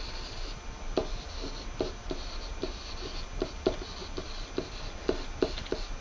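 Stylus writing on a tablet screen: short taps and scratches, about two or three a second, as words are handwritten, over a steady low hum.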